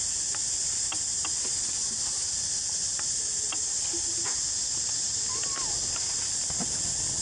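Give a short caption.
Steady high-pitched insect chorus droning without a break, with a few sharp clicks and a couple of faint brief chirps.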